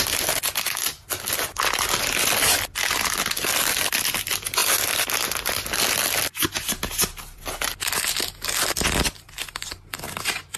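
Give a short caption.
Clear plastic cellophane wrap and bags crinkling and rustling as they are handled and packed into a cardboard box.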